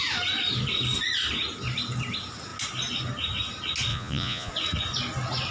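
A litter of young German Shepherd puppies squeaking as they nurse: a steady, overlapping stream of short, high chirp-like squeaks, several a second.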